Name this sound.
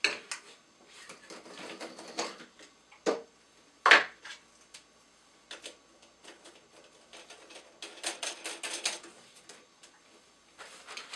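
blender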